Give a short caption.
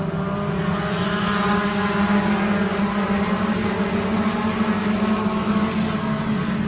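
A dirt modified race car's small-block V8 engine running at a steady pitch.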